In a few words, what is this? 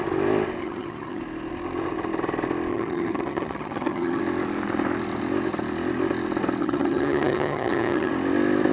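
vehicle engine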